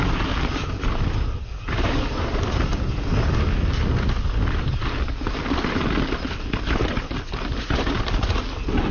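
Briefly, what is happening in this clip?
Wind buffeting an action camera's microphone on a fast mountain bike descent, mixed with the rumble and clatter of the bike over rough trail. The noise is steady and heavy in the low end, broken by frequent short knocks.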